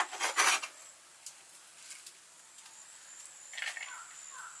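Steel knife blade scraping shredded cabbage across a wooden chopping block in one short burst, the loudest sound. About four seconds in, the cabbage is pushed off the blade into a clay bowl with a softer, squeaky scrape.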